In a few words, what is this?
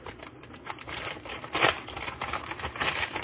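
plastic bag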